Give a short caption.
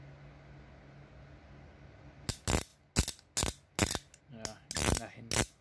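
Ratchet head of a 17/19 mm ratcheting spud wrench being worked back and forth by hand, its pawl clicking.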